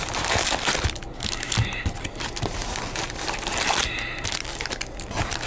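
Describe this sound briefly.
Tearing and crinkling as a Panini Donruss basketball hobby box is unsealed and its foil card packs are handled and ripped open.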